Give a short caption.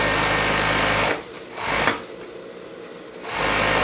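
Industrial overlock (serger) machine stitching a collar onto a knit neckline.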